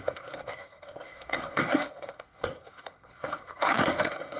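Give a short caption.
Rigid cardboard box being handled and opened.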